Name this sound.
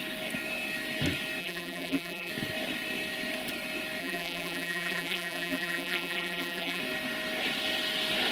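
train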